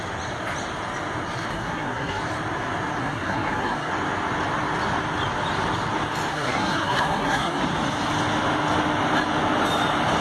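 Electric locomotive moving slowly through a rail yard: a steady rumble of wheels on rails with a faint hum that grows gradually louder as it approaches.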